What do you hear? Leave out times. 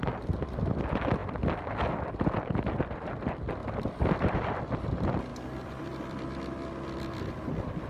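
Wind buffeting the microphone of a small motorbike on the move, over the engine's hum.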